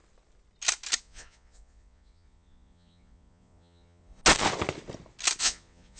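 Mossberg 590 Shockwave 12-gauge pump-action firearm shot once about four and a half seconds in, a loud blast. About a second after that shot, and again about a second in after a shot just before, come two quick clicks a quarter second apart: the pump being racked back and forward.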